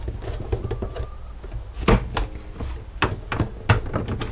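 Plastic front cover of a Livoltek EV charger being slid up and lifted off its base: a run of light plastic clicks and knocks, with one sharper knock about two seconds in.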